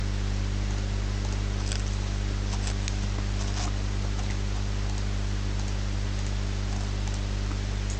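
A few faint computer clicks over a steady low hum, most of them between about two and four seconds in.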